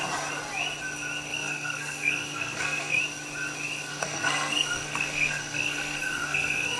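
A small animal calling with short chirps, about three a second, evenly spaced. Now and then a spatula scrapes lightly in a cooking pan.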